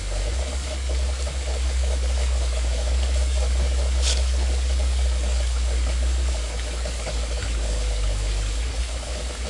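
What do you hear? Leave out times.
Water running or trickling steadily over a low steady rumble, with a few light knocks.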